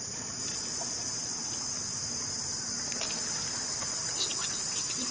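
Steady high-pitched insect chorus of crickets or cicadas, with a few faint clicks.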